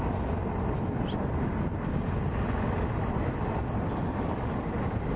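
Yamaha XT660Z Ténéré's single-cylinder engine running steadily at a moderate cruise on a dirt road, mixed with wind rushing over the microphone.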